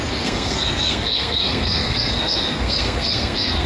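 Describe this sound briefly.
A bird singing faintly in the trees.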